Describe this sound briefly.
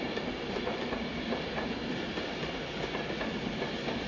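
Class 390 Pendolino electric train passing at speed close by: a loud, steady rush of wheels on rail.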